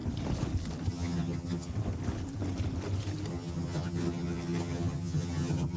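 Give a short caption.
Fat-tyre e-bike rolling over rough grass and dirt: a steady rumble with a busy rattle from the frame and tyres over the uneven ground, and wind on the microphone.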